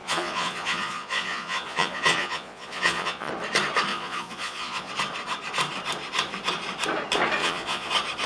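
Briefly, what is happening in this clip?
Wood rasp shaping an ash hammer handle.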